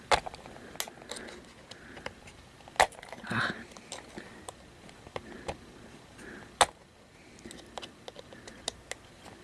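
Scattered sharp clicks and small ticks of a flathead screwdriver against the metal battery contacts and plastic of a toy's battery compartment, as the contacts are pried outwards to make a better connection with the batteries.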